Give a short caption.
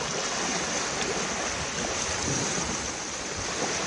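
Small waves washing up on a sandy beach.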